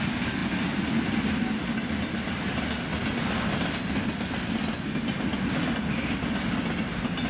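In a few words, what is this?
freight train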